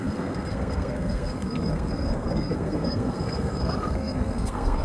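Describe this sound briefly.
Wind buffeting the microphone with road and tyre noise while riding an e-bike on asphalt, a gusty low rumble. A thin steady high whine runs beneath it.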